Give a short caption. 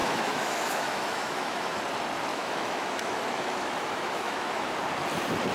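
Buses moving through a bus terminal: engines running and tyres on the road.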